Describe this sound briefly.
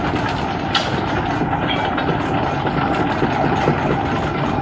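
Steady machinery noise of a canal chain tug (toueur) setting off with a barge in tow, with a few sharp metallic clanks.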